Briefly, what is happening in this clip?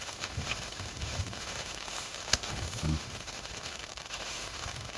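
Handling noise of an Alpkit Brew Kit stove set: the neoprene pot cosy rustles, and the metal burner and pot give light clicks and knocks as they are turned over in the hands. A steady hiss lies underneath.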